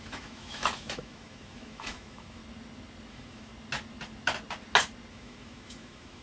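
Cat grooming at close range: a series of short, irregular wet clicks from licking, bunched into two flurries, over a faint steady hum.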